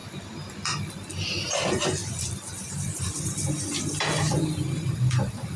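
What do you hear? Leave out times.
Lachha paratha frying in ghee on an iron tawa: a sizzle with a metal spatula repeatedly tapping and scraping against the griddle and the bread.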